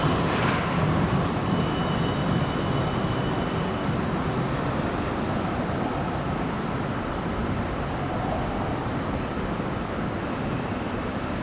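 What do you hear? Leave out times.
Siemens Combino D1-class low-floor trams running in street traffic: a steady rumble of wheels and motors.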